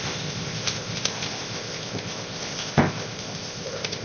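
Food frying on a hot surface: a steady sizzle with scattered crackling pops.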